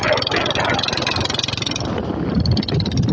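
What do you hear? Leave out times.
Two-wheeler riding along a road: steady engine, wind and road noise.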